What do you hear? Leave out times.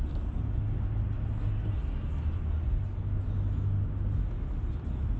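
Car driving on a highway, heard from inside the cabin: a steady low rumble of engine and tyre noise.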